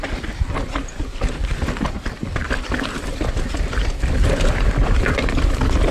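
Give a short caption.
Mountain bike descending rocky singletrack: tyres crunching and knocking over loose rock, with the chain and frame rattling at each hit.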